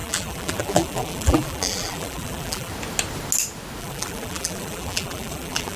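Handling noise from a plastic phone mount with a phone clamped in it: scattered light clicks and taps, with two sharp clicks close together a little over halfway.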